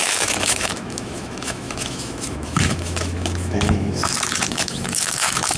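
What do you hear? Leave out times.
Shiny foil trading-card pack wrapper being crinkled and crushed in the hands, in two spells.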